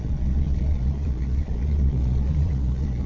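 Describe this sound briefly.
Steady low engine and road rumble inside a car's cabin as it drives slowly over a rough dirt track.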